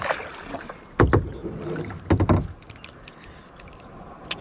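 Two dull knocks against a plastic kayak hull, one about a second in and another a second later, while fishing from the kayak with a spinning rod.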